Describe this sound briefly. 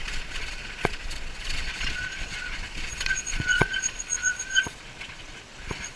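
Mountain bike rolling fast down a gravel track: steady tyre noise on the loose gravel, with scattered sharp knocks and rattles from the bike over bumps.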